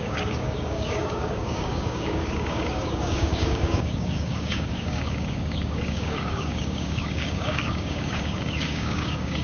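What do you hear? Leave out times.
Grass rustling and brushing as someone walks and reaches through tall grass.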